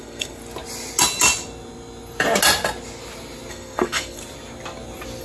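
A ladle clinking against a stainless steel stock pot of soup as it is stirred: two quick clinks about a second in, a louder one near the middle, and a lighter one later.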